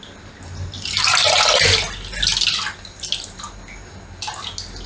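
Wire-mesh strainer scooping raw potato slices out of a bowl of water: a splashing scoop about a second in, a smaller splash after it, then water dripping back into the bowl.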